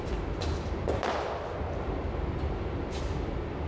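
A football being kicked: one sharp thud about a second in, with an echo off the bare concrete walls, over a steady low rumble.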